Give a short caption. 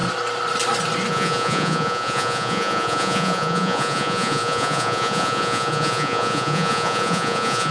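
Homemade envelope-gluing machine running steadily, its chain-and-sprocket drive and belt rollers feeding envelopes through, with a steady whine over a constant mechanical rattle.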